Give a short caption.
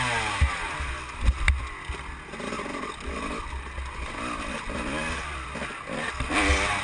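Dirt bike engine revving up and falling back several times as the bike rides a rough, dusty trail, with frequent low thuds throughout.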